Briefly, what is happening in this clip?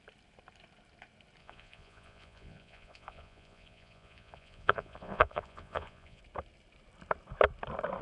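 Underwater, a camera rig on a rope knocking and clicking as it swings, with its metal clip and the line bumping against the housing.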